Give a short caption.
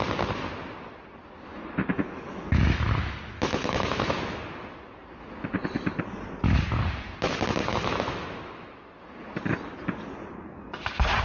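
Aerial firework shells bursting.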